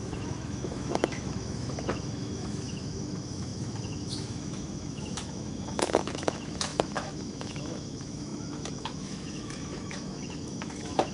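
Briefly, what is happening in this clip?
Steady high-pitched chirring of insects.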